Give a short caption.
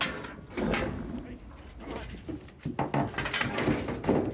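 Steel cattle head catch and alley gates clanging and rattling as steers are caught and let through, with indistinct voices.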